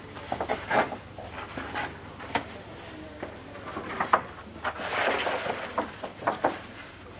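Thin wood veneer sheets rustling and crackling as they are handled and slid across a veneer splicer's table, with irregular sharp clicks and a longer rustle about five and a half seconds in.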